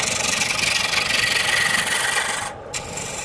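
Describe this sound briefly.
A steel turning tool cutting into a spinning redwood blank on an electric wood lathe: a continuous rough scraping hiss of shavings being peeled off. It breaks off briefly several times as the tool eases off the wood, over a steady hum from the lathe.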